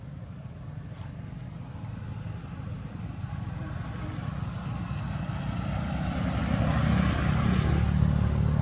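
Motorbike engine on the road, growing steadily louder as it approaches and passes, loudest about seven to eight seconds in.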